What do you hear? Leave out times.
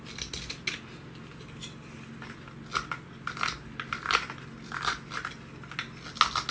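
Knife whittling a wooden spoon by hand.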